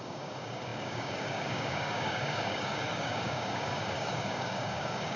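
Steady rushing ambient noise that grows a little louder over the first couple of seconds, with a faint bird call near the end.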